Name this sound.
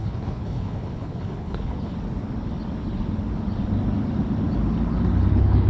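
vehicle engine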